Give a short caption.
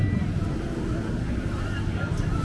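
Street ambience with the low hum of an engine running nearby.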